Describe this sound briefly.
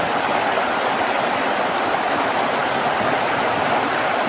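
Steady wash of water churned up and rushing along behind a moving boat, an even, unbroken swish.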